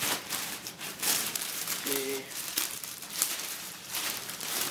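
Clear plastic packaging bag crinkling and rustling irregularly as hands work it open around a tactical vest.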